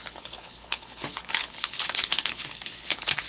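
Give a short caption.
An envelope being torn open by hand and its paper crinkled and crumpled: irregular rustling and ripping.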